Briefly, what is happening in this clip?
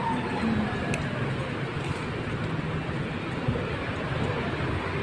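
Steady rushing noise of a moving bicycle: wind on the microphone and tyres rolling over the tiled pavement.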